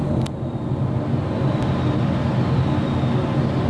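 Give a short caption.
A steady low mechanical hum that does not change.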